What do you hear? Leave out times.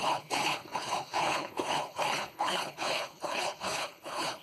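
A freshly re-sharpened Disston backsaw cutting through oak in rapid, even back-and-forth strokes, the teeth biting cleanly.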